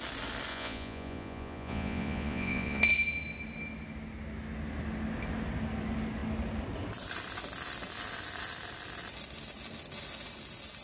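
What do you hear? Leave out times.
MIG welding arc of a portable bore welder laying weld inside a worn pivot bore, building it up for re-boring.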